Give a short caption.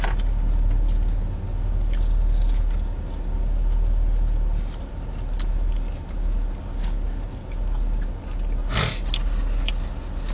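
Steady low rumble of a car idling, heard from inside the cabin, with quiet chewing and a few sharp clicks and rustles of food being handled.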